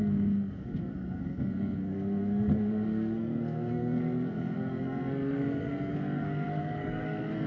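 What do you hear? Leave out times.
A Porsche race car's engine, heard from inside the cockpit under hard acceleration.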